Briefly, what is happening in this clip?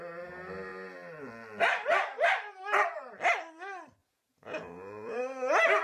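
Two dogs 'talking' back and forth: a long held howling whine.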